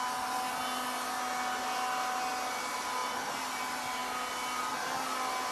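Handheld cordless vacuum cleaner running steadily as its nozzle is worked over a cat's fur: a continuous motor whine over a rushing air noise, its pitch shifting slightly about halfway through.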